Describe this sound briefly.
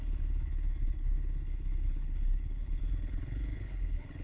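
Kawasaki KLX 300 dirt bike's single-cylinder four-stroke engine running under way, heard from the rider's seat, its pitch rising and falling with the throttle.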